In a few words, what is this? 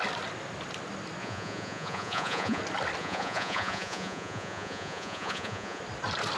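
water splashing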